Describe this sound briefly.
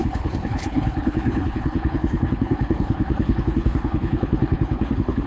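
Honda XL600R's single-cylinder engine running under load.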